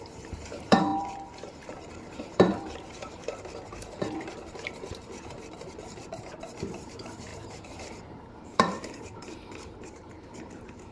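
Wire whisk beating citrus juice in a stainless steel bowl: a steady swishing of the liquid, with the whisk wires striking the metal bowl in a few sharp, briefly ringing clinks. The loudest clinks come about half a second in and again near the end.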